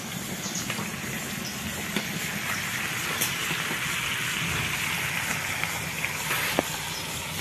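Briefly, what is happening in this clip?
Food cooking on a wood-fired stove.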